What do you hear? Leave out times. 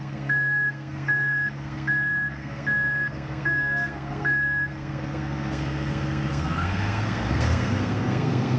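Asphalt distributor truck backing up.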